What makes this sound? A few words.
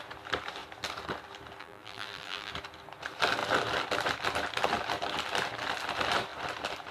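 chip bag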